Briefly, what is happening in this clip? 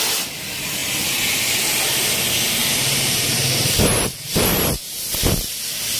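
Refrigerant gas hissing out of a window air conditioner's cut copper line.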